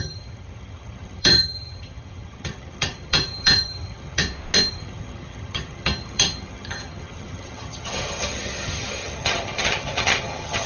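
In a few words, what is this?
hammer on anvil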